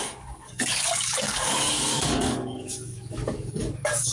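Water splashing as it is poured from a plastic dipper, in three pours of a second or so each with short pauses between.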